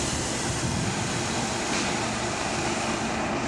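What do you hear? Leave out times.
Diesel trains running at a station, in several short scenes that change abruptly.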